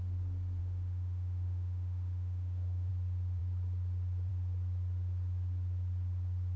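A steady low drone, one deep pure tone held without change, with faint soft higher tones drifting over it.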